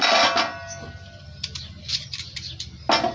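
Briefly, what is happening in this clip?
Small birds chirping throughout.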